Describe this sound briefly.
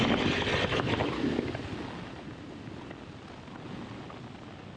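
BMW F750GS/F850GS parallel-twin engine through an Akrapovič slip-on exhaust, ridden hard: it comes in suddenly and its pitch rises as the revs climb.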